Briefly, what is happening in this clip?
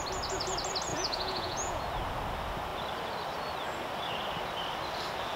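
Open-air ambience: a steady wash of outdoor noise with faint, distant voices.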